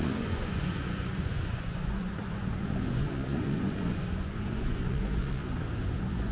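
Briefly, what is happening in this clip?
Motor vehicles passing, their engine note rising and falling several times over a steady low rumble.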